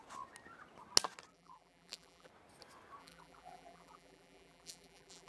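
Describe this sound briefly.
Nail clippers snipping through a plastic zip-tie tail flush with the head.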